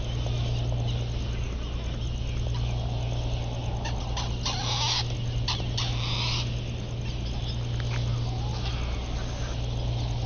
United States Minor Outlying Islands - Laysan albatross and bonin petrel soundscape ...
Laysan albatross and Bonin petrel soundscape ... Sand Island ... Midway Atoll ... laysan calls and bill clapperings ... bonin calls and flight calls ... white tern calls ... open lavalier mics ... background noise from generators ...
13 March 2012, ~20:00